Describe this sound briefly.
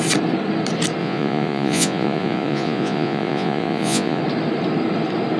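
A stack of Pokémon trading cards being flipped through by hand.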